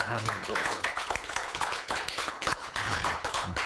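Hand clapping from a small group, with voices mixed in.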